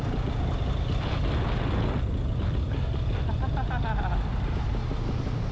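Paramotor engine and propeller running, a steady loud drone mixed with wind noise on the microphone while the wing is swung through a banking swoop.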